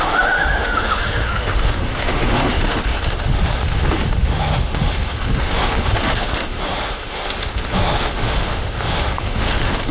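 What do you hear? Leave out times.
Foes Hydro 2 e-bike descending a rough downhill trail at speed: steady rattling and clatter of the bike over roots and rocks, with wind rumble on the microphone.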